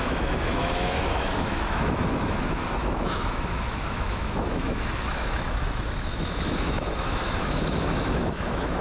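Steady wind buffeting on an action camera's microphone while cycling, mixed with road traffic noise.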